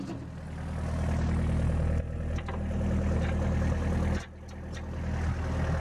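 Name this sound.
skid steer engine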